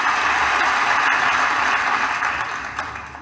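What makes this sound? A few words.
applause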